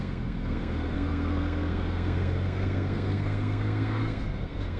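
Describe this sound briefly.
A sport motorcycle's engine running steadily under the rider on the road.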